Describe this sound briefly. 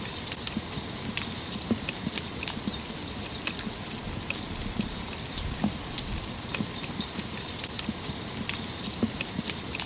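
Steady rain: an even hiss of falling rain with frequent individual drops landing close by, heard as sharp irregular ticks.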